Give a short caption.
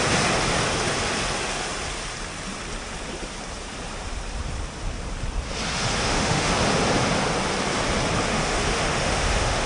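Small waves breaking and washing up a sand-and-pebble beach.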